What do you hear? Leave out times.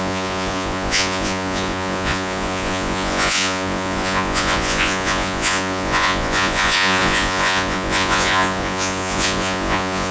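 Scattered clicks, knocks and rattles of plastic and sheet-metal printer parts being handled and fitted into the chassis of an HP LaserJet P3005 laser printer during reassembly.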